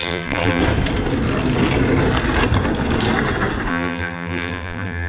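A stunt scooter hits the ground with one sharp clack about half a second in, then its wheels roll on with a steady rumble that slowly fades.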